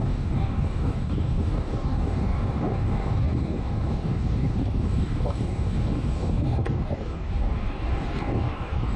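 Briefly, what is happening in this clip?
Wind rushing over the microphone of a road cyclist descending at about 30 to 40 km/h: a steady, loud low rumble.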